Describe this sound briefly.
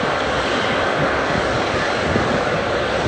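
Boeing 777's twin jet engines running steadily: a continuous even rush of engine noise with a faint steady whine.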